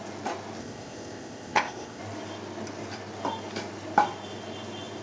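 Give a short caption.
Wooden spatula stirring fried onion and spice stuffing mixture around a nonstick frying pan: a handful of short, irregular scrapes and taps of the spatula against the pan.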